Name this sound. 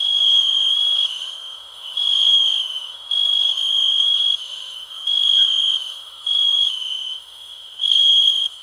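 cricket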